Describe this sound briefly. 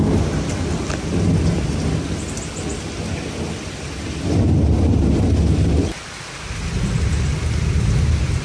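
Thunder rumbling deeply through a rainstorm.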